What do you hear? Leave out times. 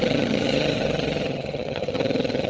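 Dirt bike engine running at low, changing revs, with scattered sharp knocks and clacks.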